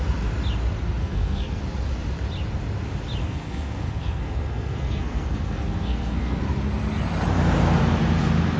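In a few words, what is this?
school bus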